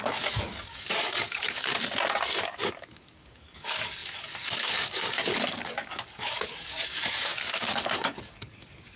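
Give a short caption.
Shovels scraping and scooping into gravelly sand, with stones clinking and rattling, in irregular strokes broken by a few short pauses.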